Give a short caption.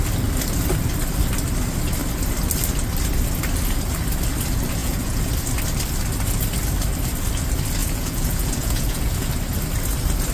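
Steady rain falling on leafy foliage, an even patter with scattered individual drops ticking.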